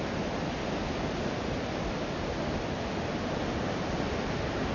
Soundscapes > Nature
2025 09 11 03h00 Foret dominale de Detain-Gergueil - Omni mode h2n Q4
Subject : Ambience recording of the Foret dominale de Detain-Gergueil using a zoom H2n in 4channel surround mode. Here combing the sounds into 2 channels in post. Date YMD : 2025 September 11 at 03:00 Location : Gergueil 21410 Bourgogne-Franche-Comte Côte-d'Or France Hardware : Zoom H2n. With a freezer bag to protect it against rain and a sock over it for a wind-cover. Mounted up a tree on a Small rig magic arm. Weather : Processing : Trimmed and normalised in Audacity, mixed the front L/R and back L/R into this "surround" recording. Notes : Tips : Multiple other recordings throughout the night.
Bourgogne, Bourgogne-Franche-Comte, country-side, countryside, H2n, late-night, outdoor, Zoom